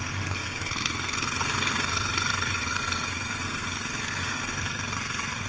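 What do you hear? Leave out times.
Dirt bike engines heard from a rider's helmet camera on the move.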